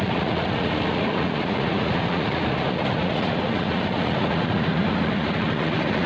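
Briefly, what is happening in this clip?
Steady running noise of a moving express train heard from inside a sleeper coach, strongest as a low hum.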